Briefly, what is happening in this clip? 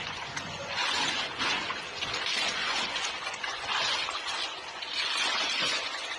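Thin plastic film of a water-filled Bag-in-Box bag crinkling and rustling in irregular bursts as it is handled and set down, with the water sloshing inside.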